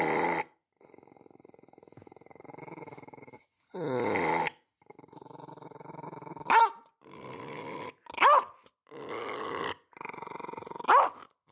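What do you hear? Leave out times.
Small black-and-tan spaniel growling angrily in long rumbles.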